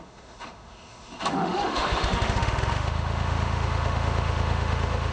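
Case 1194 tractor's diesel engine being started: the starter cranks it with a rhythmic chug for about a second and a half, and it catches about three seconds in and settles into steady running.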